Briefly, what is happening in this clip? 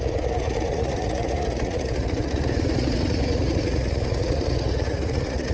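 Ural Tourist sidecar motorcycle's flat-twin four-stroke engine running under way over a rough dirt track.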